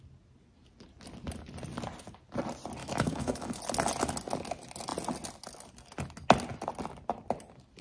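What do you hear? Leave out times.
Handling noise from a Coach signature-canvas satchel and small wallet being moved and turned in the hands.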